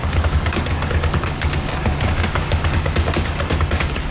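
Computer keyboard typing: an irregular run of quick keystrokes entering a password twice, stopping shortly before the end, over a low steady hum.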